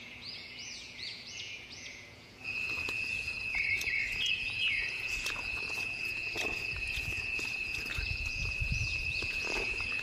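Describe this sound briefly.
Night insects, crickets, chirping.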